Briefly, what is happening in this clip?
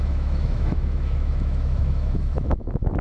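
The diesel engine of a 2002 Freightliner FL60 boom truck idling with a steady low hum.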